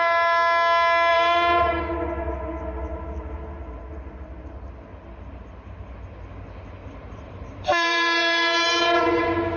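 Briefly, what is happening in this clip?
Freight train double-headed by TCDD DE22000-class diesel-electric locomotives.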